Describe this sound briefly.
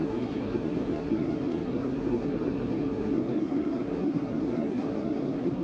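Microwave oven running with a steady drone while a hard drive burns inside it.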